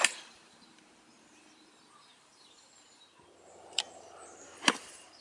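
Two golf iron shots struck off a driving-range mat, each a single sharp crack of clubface on ball. The first (5-iron) comes about half a second in. The second (wedge) comes near the end, with a lighter click shortly before it.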